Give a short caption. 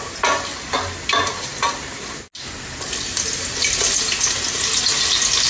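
Sliced onions sizzling in hot oil in an aluminium pot, stirred with a wooden spatula that knocks against the pot.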